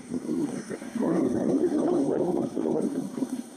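Wind buffeting the microphone in uneven gusts, with the electric motor and rotor of a 450-size RC helicopter running underneath as it comes down onto the grass.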